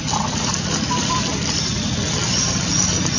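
Steady low rumble of outdoor background noise, with a few faint short high chirps in the second half.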